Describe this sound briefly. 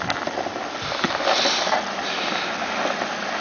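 Jeep Wrangler Rubicon crawling down off a rocky bank onto a gravel road. Its tyres crunch and knock irregularly over loose rock and gravel, over the low sound of its engine.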